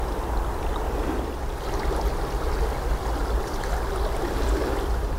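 Water flowing along a narrow irrigation canal: a faint, steady rushing.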